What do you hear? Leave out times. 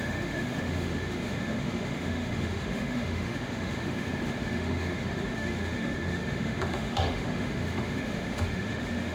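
Light clicks of the Fellow Ode grinder's metal burr parts being handled and fitted by hand.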